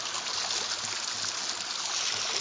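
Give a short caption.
Water pouring steadily from a spout, splashing over a man bathing under it and into the pool below.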